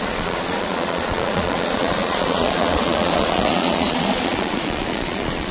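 Shallow rocky stream running, a steady rush of water that swells a little louder around the middle and then eases off.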